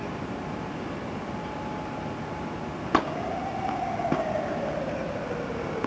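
Tennis ball struck by a racket twice, about a second apart, the first sharp and the louder. Under the hits, steady outdoor background noise and a faint whine that slides slowly down in pitch over the last few seconds.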